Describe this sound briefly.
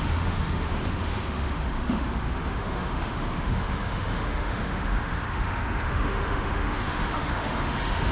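Steady city road traffic.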